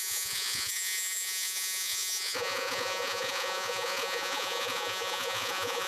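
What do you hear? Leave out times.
Small bandsaw cutting through mild steel bar stock, the blade running steadily in the cut. The sound changes abruptly several times, with a steady tone over the cutting noise.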